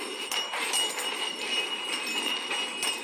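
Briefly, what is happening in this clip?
Three stainless-steel cups slid and shuffled quickly over a hardwood floor, scraping and clinking, with the small bell hidden under one of them jingling.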